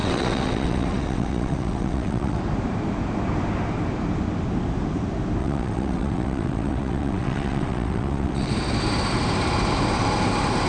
Charleroi, Belgium - Industrial soundscape
Industrial soundscape near the Thy-Marcinelle wire-drawing plant. A worker unload metal scrap from a boat, and another worker is destroying a wall with an horrible drill. Not a very relaxing sound...